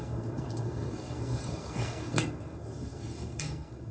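Handling noise as hands work through long hair: a few sharp clicks, about two and a half, three and a half and four seconds in, over a low steady hum.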